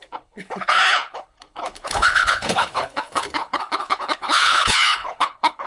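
Hens squawking and clucking loudly at close range: a call about a second in, two longer loud squawks in the middle, then a run of quick clucks near the end.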